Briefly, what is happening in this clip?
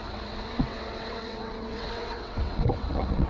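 Small motor of a remote-control model boat running with a steady whine as it speeds across the water.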